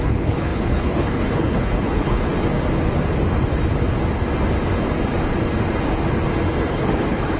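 Steady low rumble of outdoor street background noise, even throughout with no distinct events.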